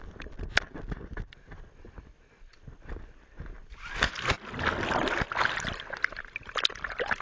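Wind rumble and handling knocks on the microphone, then a splash into a swimming pool about three and a half seconds in, followed by churning, gurgling water as the camera goes under.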